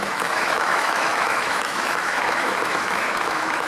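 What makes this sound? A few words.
applause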